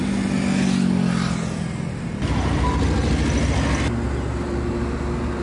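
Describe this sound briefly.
Motor vehicle engines and road traffic running, in several spliced segments that change abruptly at the cuts.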